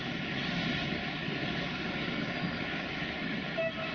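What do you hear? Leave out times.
Train running through a station.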